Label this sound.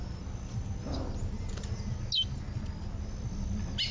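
seed finch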